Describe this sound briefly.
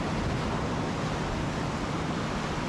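Ocean surf breaking and washing up a sandy beach in a continuous rush.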